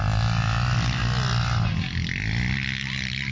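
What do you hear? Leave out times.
Several racing quads (ATVs) running hard on a dirt track, their engine pitch rising and falling as they accelerate and back off.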